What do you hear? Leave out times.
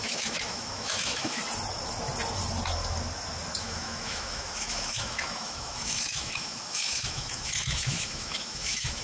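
Whittling knife slicing shavings from a block of eastern white pine: short, crisp, irregular cuts and scrapes, often in small clusters.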